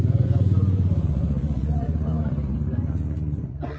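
An engine running close by with a steady low throb that fades near the end, with faint voices underneath.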